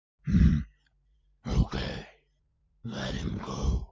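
A man's breathing, three deep breaths in a row, the first short and the last two longer and sigh-like.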